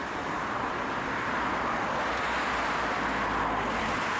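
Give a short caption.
Road traffic passing close by: car engines and tyres on the road, one vehicle after another.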